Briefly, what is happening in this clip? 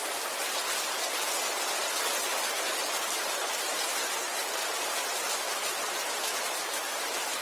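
Rain falling steadily: an even, unbroken hiss of many drops, mostly high and with little low rumble.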